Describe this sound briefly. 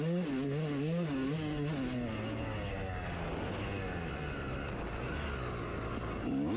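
Yamaha YZ250 two-stroke dirt bike engine revving hard.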